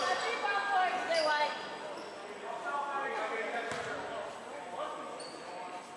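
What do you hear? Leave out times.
Basketball bouncing on a hardwood gym floor during free throws, with spectators' voices and shouts echoing in the large hall.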